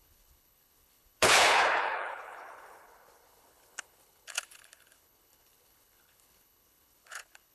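A single shot from a .303 British Lee-Enfield rifle firing full metal jacket rounds: a loud crack about one and a half seconds in, with a long echo dying away over about two seconds. A few short metallic clicks follow as the rifle's bolt is worked.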